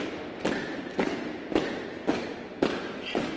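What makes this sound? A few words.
marching footsteps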